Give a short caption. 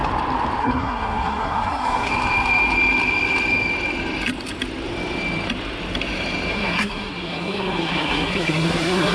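Street traffic heard from a moving bicycle, over a steady low rumble of wind on the microphone.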